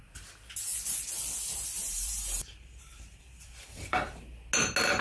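Aerosol can of Ballistol oil sprayed in one steady hiss of nearly two seconds that stops abruptly. A few seconds later comes vigorous wiping of the oiled hammer head and handle with a leather cloth, a few loud rubbing strokes near the end.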